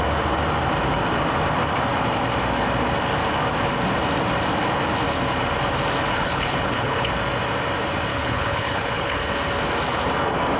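Refrigeration vacuum pump running steadily, evacuating a mini-split air conditioner's refrigerant line set as the vacuum is pulled down through a few thousand microns.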